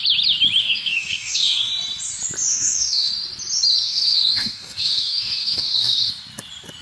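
A songbird singing high, rapid trilled phrases, one after another, until it stops about six and a half seconds in.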